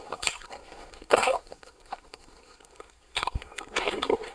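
Sand being scraped and dug out of a toy dump truck's bed, in several short scrapes.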